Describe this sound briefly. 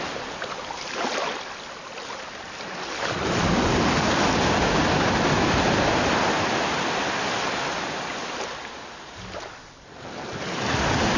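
Sea water sloshing and breaking surf as a Komodo dragon swims and wades ashore through the waves.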